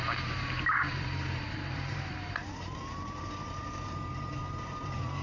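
A siren wailing slowly: its pitch slides down, climbs back about halfway through and holds, then starts to fall again. Under it is the low hum of an idling car, with a short loud blip about a second in and a sharp click just before the pitch climbs.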